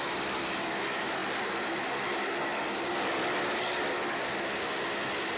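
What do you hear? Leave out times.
Engines of small cars and a motorbike riding round the wooden wall of a well-of-death drum, running loud and steady, the pitch wavering up and down as they circle.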